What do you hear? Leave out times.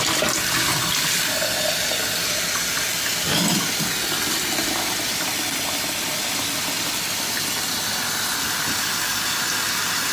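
Kitchen faucet running hot water into a glass bowl in a stainless steel sink.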